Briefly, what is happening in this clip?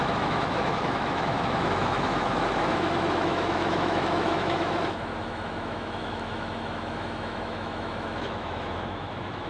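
Heavy truck diesel engine running steadily.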